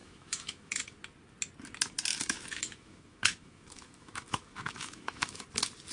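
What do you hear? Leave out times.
Blu-ray packaging being handled and unwrapped: irregular crinkling and tearing of plastic wrap.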